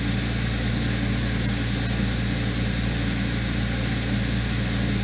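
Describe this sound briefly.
Window air conditioner running: a steady low hum with hiss.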